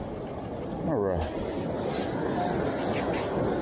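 A man's short vocal sound falling steeply in pitch, about a second in, over a steady rushing background of wind and surf on the open beach.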